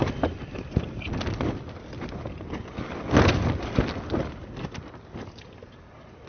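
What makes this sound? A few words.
cutlery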